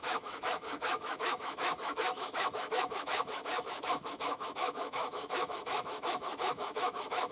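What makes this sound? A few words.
hand saw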